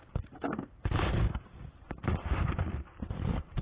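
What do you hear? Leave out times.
Irregular scraping, rubbing and sharp knocks of handling noise, as the recording phone is moved and fumbled in the hand.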